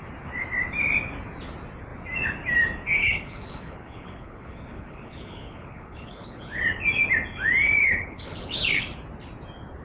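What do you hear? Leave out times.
Small birds chirping and whistling in four short bouts over a steady, faint rush of running water.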